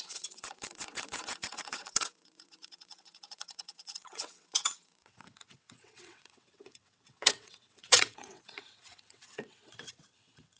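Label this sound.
ratchet wrench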